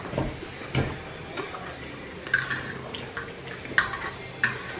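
A fork clicking and scraping against a plate while eating, heard as a series of soft, short ticks spread irregularly over a few seconds.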